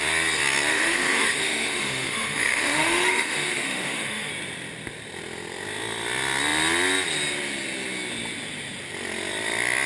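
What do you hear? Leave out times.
A Pitster Pro pit bike's single-cylinder four-stroke engine, ridden hard, revving up and dropping back again and again as the throttle opens and closes.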